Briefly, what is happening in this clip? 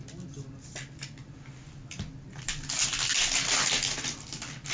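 Trading cards and a foil card-pack wrapper being handled: scattered light clicks and rustles.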